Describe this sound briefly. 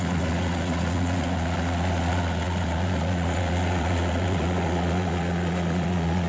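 Kubota DC-70 Plus combine harvester's diesel engine and threshing machinery running steadily at close range as it cuts lodged rice, a constant low hum over a rushing mechanical noise.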